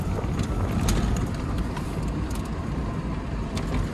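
Inside a 2010 Tesla Roadster being driven hard around an autocross course: steady road, tyre and wind noise with a faint high whine, and no engine sound, since the car is electric.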